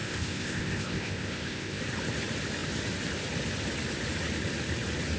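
Steady rushing of water flowing down a small ditch, an even hiss that holds level throughout.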